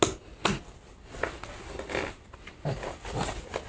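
Irregular light knocks and taps on a hardwood floor, with rustling, as a baby is handled and moved about on it.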